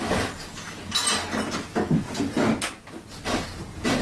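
Steel Acrow prop being wound up by hand under a steel beam, its threaded collar turned in short strokes: a string of irregular metallic clinks and knocks.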